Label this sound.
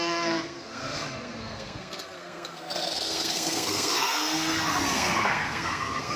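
ATV engine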